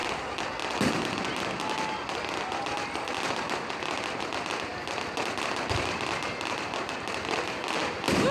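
Fireworks crackling: dense, rapid crackles and pops from bursting shells, with a deeper thump about half a second in. Near the end a loud, drawn-out whoop rises over the crackle.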